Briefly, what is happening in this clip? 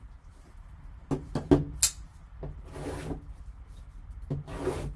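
A shrink-wrapped card box being handled in gloved hands: the cellophane wrap crinkles and rubs in short bursts as the box is turned over.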